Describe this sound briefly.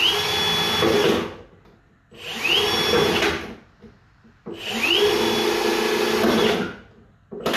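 Cordless drill boring holes through a thin plastic 5-litre bottle in five short bursts.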